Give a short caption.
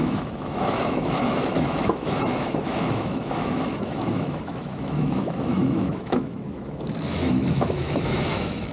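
Steady rushing noise of wind on the microphone and water along the hulls of a sailing catamaran, swelling and easing, with a few brief knocks.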